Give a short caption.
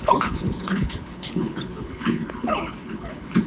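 Dog whining in short, falling whimpers.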